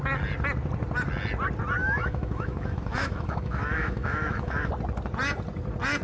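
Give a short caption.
Greylag geese and goslings calling, many short wavering calls over a steady low background noise.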